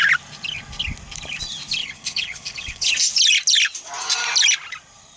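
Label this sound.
budgerigar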